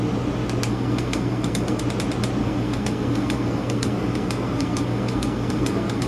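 Keypad buttons of a Baofeng handheld radio clicking as the arrow key is pressed over and over, a quick, irregular run of small clicks stepping through the radio's menu settings. A steady low hum sits underneath.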